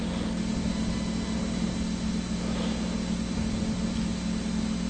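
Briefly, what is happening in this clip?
Steady low background hum at a constant pitch, with faint hiss above it.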